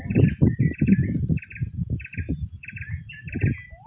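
Insects calling: a steady high buzz with short chirping trills repeated about twice a second. Louder irregular low knocks and rumbles close by, strongest in the first second and a half.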